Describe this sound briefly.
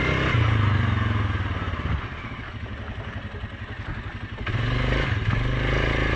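Suzuki KingQuad 750 ATV's single-cylinder engine running as it is ridden along a dirt trail, with a couple of sharp knocks from the machine over bumps.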